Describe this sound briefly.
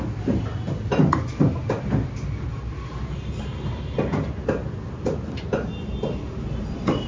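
Meat cleaver chopping chicken on a wooden log chopping block.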